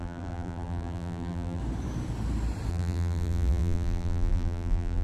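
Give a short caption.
Steady outdoor noise of road traffic mixed with wind rumbling on the phone's microphone.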